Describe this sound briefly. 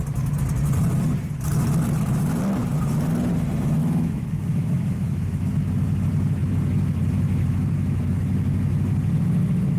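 Loud, steady rumble of a pro street Chevy Nova's engine heard from inside the cabin, pulling through traffic and cruising.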